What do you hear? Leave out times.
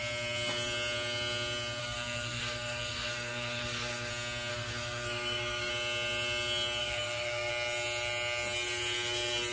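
Corded electric hair clipper running with a steady hum as it trims short hair.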